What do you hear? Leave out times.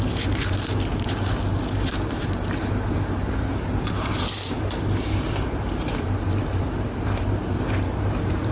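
Close-up eating sounds of chicken curry and puri eaten by hand: chewing, biting and wet mouth sounds, with many small ticks and a few louder sharp bites.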